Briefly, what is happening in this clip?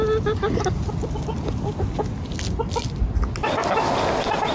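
A flock of chickens clucking.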